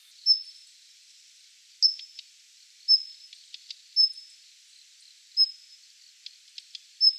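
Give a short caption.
Daurian redstart calling.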